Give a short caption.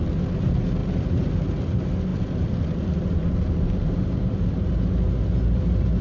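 Car cabin noise in heavy rain: a steady low drone from the car with rain hissing on the windscreen and body.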